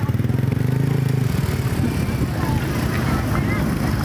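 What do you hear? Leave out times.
Many motor scooters' small engines running together in a slow, crowded queue, a steady hum with the chatter of a crowd's voices over it.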